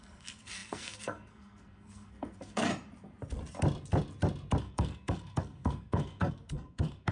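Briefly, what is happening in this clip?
Kitchen knife cutting food on a wooden board.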